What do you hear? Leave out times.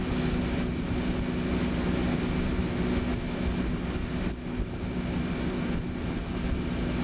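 Towing motorboat's engine running steadily at speed under rushing wind and water.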